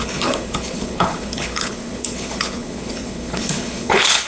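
Small knife clicking and scraping against the mouth of a small plastic bottle as its foil safety seal is cut away, with a sharp click about a second in and a louder rustling scrape near the end.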